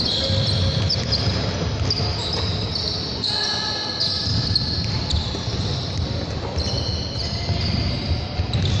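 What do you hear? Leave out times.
Basketballs being dribbled on a hardwood gym floor, steady repeated bounces, with short high sneaker squeaks and voices in the background.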